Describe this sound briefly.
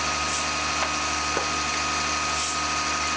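Heavy grapple truck's engine running steadily.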